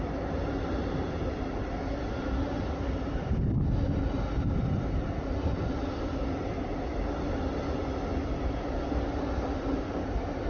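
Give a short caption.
Freight train wagons passing at speed close by: a steady rumble and rattle of wheels on the rails.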